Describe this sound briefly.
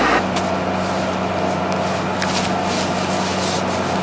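Steady rushing noise with a low hum.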